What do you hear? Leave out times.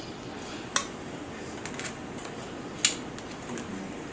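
Metal kitchen tongs clicking and clinking against a stainless steel mixing bowl as chicken pieces are picked out.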